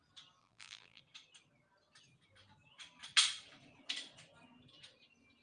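Sharp clicks and crinkles from handling the plastic parts of a satellite dish and a plastic-wrapped part, the loudest click about three and a half seconds in.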